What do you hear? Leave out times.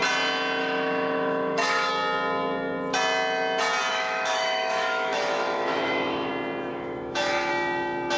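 Eight tower bells cast by Pasquale Mazzola in 1879 and tuned as a ring in C, struck in quick succession to play a tune.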